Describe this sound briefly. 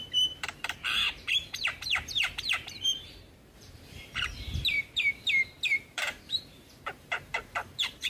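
Javan myna singing in long, rapid runs of chattering clicks, whistles and squawks, broken by two short pauses.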